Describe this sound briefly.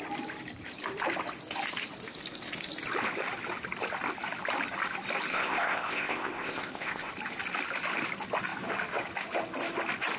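A Malinois–Brittany spaniel cross dog playing in water in a wheelbarrow tray: irregular splashing and sloshing as it snaps and paws at the water.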